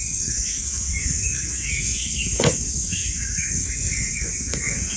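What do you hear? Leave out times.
Forest ambience: a steady high drone of insects, birds chirping now and then, and a few sharp crackles from the campfire.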